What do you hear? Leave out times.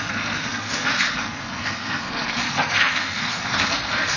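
Irregular slaps and knocks of forearms and hands meeting as two Wing Chun practitioners trade strikes and blocks at close range, a few sharper contacts standing out. Under them runs a steady background hiss.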